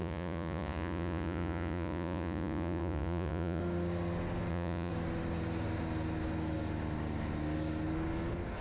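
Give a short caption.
Snowmobile engine running under way.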